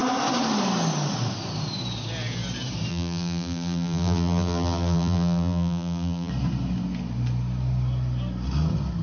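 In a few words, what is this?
car engine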